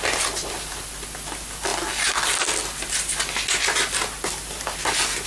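Pages of a book being turned and handled: soft paper rustles and light ticks, coming irregularly from about one and a half seconds in.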